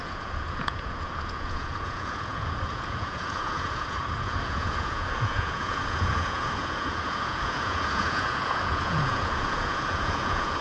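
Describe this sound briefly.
Rushing whitewater of a creek running high (about 1,600 cfs), heard from a kayak in the rapids: a steady loud rush of waves with uneven low buffeting on the microphone.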